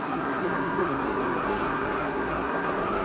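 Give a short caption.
Small-block Chevrolet V8 of a 1936 Hudson Terraplane land-speed car running at steady high revs at speed on a salt-flat run.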